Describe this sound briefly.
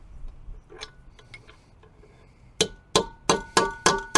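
Steel hammer blows on a cold chisel set in the notches of an outboard lower unit's stuck retaining nut, knocking it round to loosen it. Two single taps.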